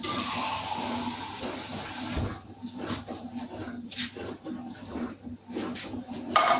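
Kitchen tap running into a can for about two seconds as it is filled with water, followed by scattered light knocks and clinks from handling the can, with a sharper clink near the end.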